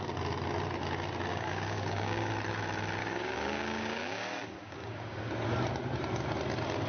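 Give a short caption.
Monster truck engines running loud with a steady low rumble.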